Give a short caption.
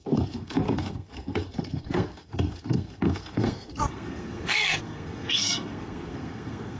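A crow cawing.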